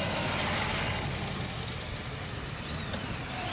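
Motorcycle engines passing close by in a procession, loudest about a second in, with a steady low engine rumble from more vehicles following.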